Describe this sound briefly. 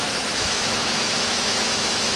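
John Deere combine harvesters running at working speed while augering beans into a truck.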